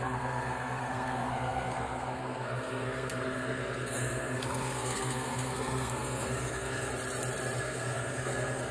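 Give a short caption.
A steady electric machine hum.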